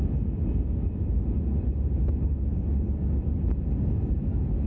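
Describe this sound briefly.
Airbus A320's turbofan engines, heard from a cabin seat over the wing, spooling up to takeoff thrust.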